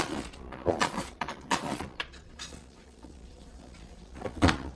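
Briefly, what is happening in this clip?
Clicks, knocks and rattles from hand work on the plastic trim and rear hatch of a Toyota Vitz hatchback.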